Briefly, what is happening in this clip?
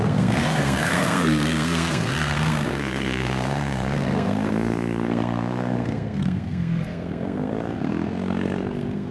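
Racing quad bike engines revving hard and backing off, their pitch rising and falling again and again with throttle and gear changes, more than one engine at once.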